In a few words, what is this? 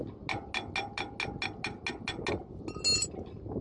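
spanner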